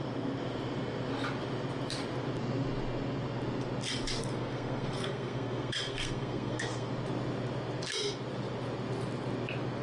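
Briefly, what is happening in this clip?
Boning knife scraping and clicking against bone as meat is worked off a piece of beef, a scattering of short sharp clicks at uneven intervals, over a steady low hum.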